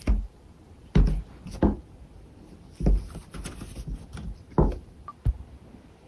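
About six soft, separate knocks and taps of a soy milk carton and tableware being picked up and set down on a tabletop.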